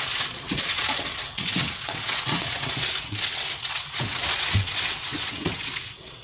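Thin clear plastic bag crinkling with many small crackles as hands wrap it around a lump of sweet and handle it, dying down near the end.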